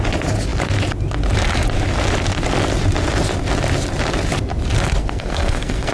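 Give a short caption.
Hands crushing and crumbling chunks of reformed gym chalk, a dense crunchy crackle mixed with soft, dusty grinding as the pieces break down to powder.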